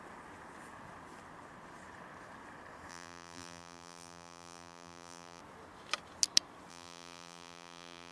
ул. Донская, Москва, Россия - Donskoy Monastery
The territory of the Donskoy Monastery. I sat on a bench and listened to what was happening around me. Frosty winter day, January 27, 2020. Recorded on a voice recorder.